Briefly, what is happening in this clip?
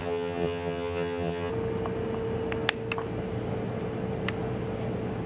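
A steady machine hum with a constant mid-pitched tone, like a fan or air conditioner running. A few sharp clicks come through it.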